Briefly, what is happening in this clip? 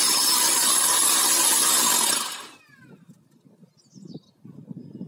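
Rotary hammer drill running in hammer mode, its masonry bit hammering into a rendered wall.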